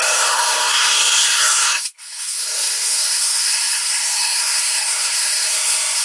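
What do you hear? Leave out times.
Cordless drill running under load as it bores into wood, in two long runs with a brief stop between them.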